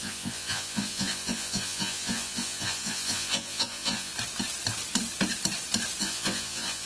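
Diced shiitake mushrooms sizzling in oil in a nonstick frying pan while being stir-fried with chopsticks. The chopsticks tap and scrape against the pan several times a second.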